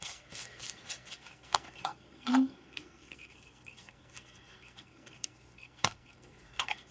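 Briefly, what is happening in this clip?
A paintbrush scrubbing acrylic paint onto stiff, heat-bubbled fabric.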